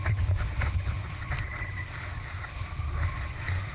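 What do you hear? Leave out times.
Kiteboard planing across choppy sea water, with wind buffeting the microphone and water rushing and splashing along the board.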